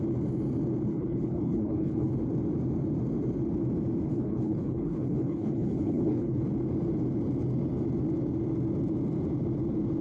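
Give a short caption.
Steady engine and airflow noise inside a jet airliner's cabin during the climb-out after take-off, with a strong, even low hum.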